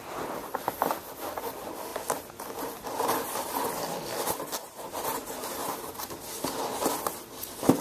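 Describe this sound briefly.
Boston Terrier puppy tussling with a long roll of brown paper on a carpet.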